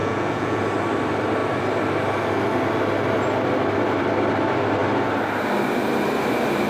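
Steady drone of heavy cargo-handling machinery during container loading, with several held tones over a noisy rumble. About five and a half seconds in, the low rumble drops away and a higher hiss takes over.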